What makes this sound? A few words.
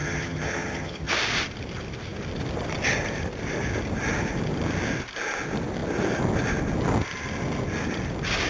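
wind noise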